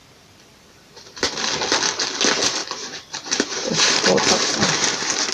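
A black plastic courier mailer bag crinkling and rustling as it is handled and cut open with scissors. The crinkling starts about a second in, after a short near-silence.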